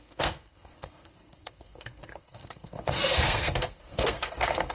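Paper trimmer's blade carriage pulled down its rail, slicing a strip off a sheet of paper: a scraping slide of just under a second about two and a half seconds in, with a few light clicks and taps around it.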